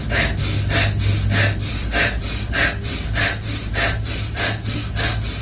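A man's short, sharp exhalations sniffed out through the nose in a steady rhythm of about three a second, one with each downward bounce of a squatting yoga breathing exercise.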